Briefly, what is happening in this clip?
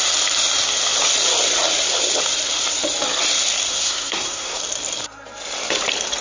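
Onion paste sizzling in oil in a pot while a wooden spoon stirs it, a steady hiss.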